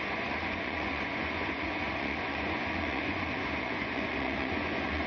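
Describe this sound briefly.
Christen Eagle aerobatic biplane's piston engine and propeller running steadily in flight, mixed with a steady rush of passing air.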